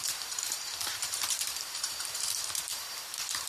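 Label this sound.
clicks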